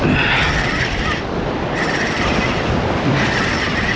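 Wind buffeting the microphone over the steady wash of ocean surf against the rocks.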